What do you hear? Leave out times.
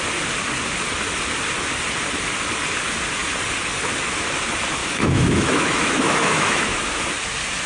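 Steady rush of a small waterfall pouring into a pool.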